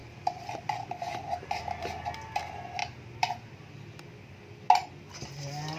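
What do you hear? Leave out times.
Metal utensils clinking and scraping against a stainless steel mixing bowl and an opened can of condensed milk, as the milk is added to egg yolks and stirred in with a wire whisk.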